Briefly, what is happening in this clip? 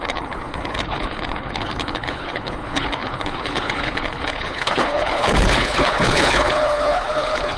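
Car noise with a steady rumble and many small rattles and clicks.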